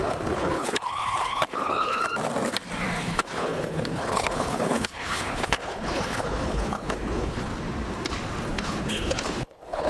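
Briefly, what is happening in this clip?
Skateboard wheels rolling over concrete paving, a steady rumble broken by many sharp clacks of the board and wheels.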